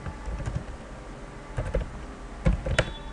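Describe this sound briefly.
Typing on a computer keyboard: scattered key clicks.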